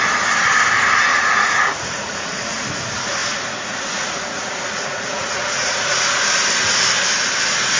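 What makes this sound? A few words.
steam locomotive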